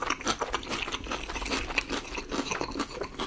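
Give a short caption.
Close-miked biting and chewing of crispy fried chicken (Mexicana Ppurigo chicken): irregular crunches of the fried coating with chewing between, a few crunches sharper and louder than the rest.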